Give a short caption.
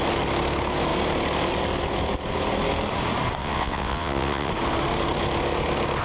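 Racing go-kart engine running hard, heard from on board the kart, its note rising and falling with the throttle through corners and straights over a heavy low rumble.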